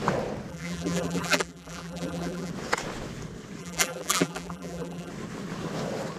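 Wind rumbling on the microphone, with a handful of sharp clicks and knocks from handling a fishing rod and walking on a concrete breakwater.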